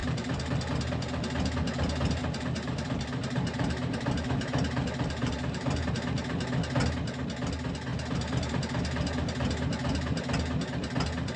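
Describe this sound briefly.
Boat engine idling steadily, a continuous low drone with a fast, even pulse.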